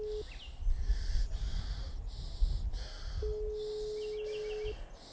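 Telephone ringback tone of the Spanish kind: a single steady beep that stops about half a second in and sounds again for about a second and a half after a three-second gap, meaning the called phone is ringing and no one answers. A low rumble lies under it.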